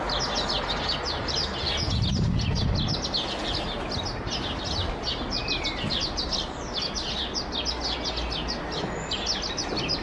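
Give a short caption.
Dense, fast high-pitched bird chirping that runs on without a break.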